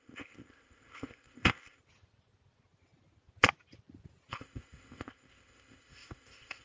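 Short-handled hoe chopping at tamarisk branches: two sharp strikes about two seconds apart, the loudest sounds, among lighter knocks and rustles.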